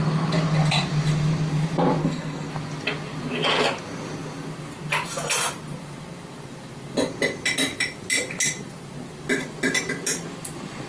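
Scattered sharp clicks and light clinks, with a quick run of them about two-thirds of the way through. A low steady hum ends about one and a half seconds in.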